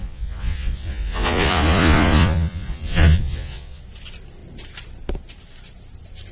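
Footsteps and phone handling while walking on paving, with one sharp knock about three seconds in and a few small clicks after it. A steady faint high-pitched whine runs underneath.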